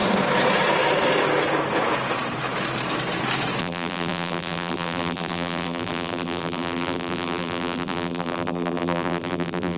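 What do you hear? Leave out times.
Water jets of an automatic car wash spraying and splashing against the windshield and body of the car, heard from inside the car as a continuous hiss.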